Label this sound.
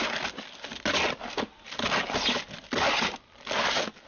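mortar mixing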